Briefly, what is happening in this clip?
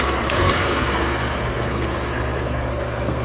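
Boiled mung beans and their cooking liquid poured from a pot into a pan of onion and garlic frying in hot oil.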